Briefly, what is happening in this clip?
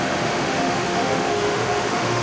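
Steady mechanical hum of a Tsugami BW12-III Swiss-type CNC screw machine running, an even whir with a few steady tones.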